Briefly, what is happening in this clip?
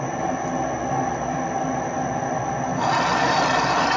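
Metal lathe running up to speed and spinning a four-jaw chuck while a threading bar cuts an internal 4 TPI Acme thread in the nut, with a steady high whine over the machine noise.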